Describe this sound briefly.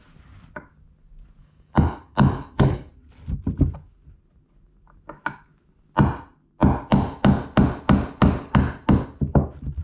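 Hammer striking a nail punch to drive snapped-off nails below the surface of reclaimed timber boards.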